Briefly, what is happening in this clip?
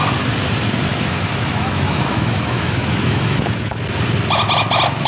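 Many motorcycle engines running together as a slow convoy of motorbikes rides past.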